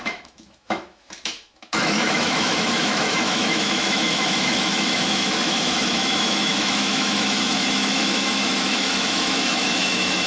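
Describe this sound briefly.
Countertop food processor blending cheese: a few knocks and clatters.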